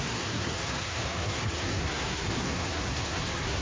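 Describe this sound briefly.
Steady rain with low rumbles of thunder rolling in and swelling several times.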